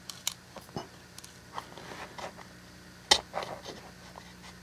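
Phillips screwdriver turning a small M4 screw into an aluminium post, giving faint gritty scraping and small clicks, with one sharper click about three seconds in. The grit is residue left in the threads from machining, which the maker calls normal.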